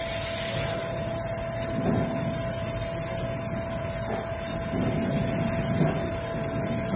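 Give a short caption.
Richpeace automatic furniture sewing machine running non-stop at steady speed.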